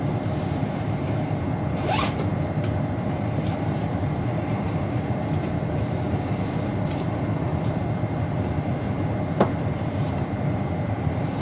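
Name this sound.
train interior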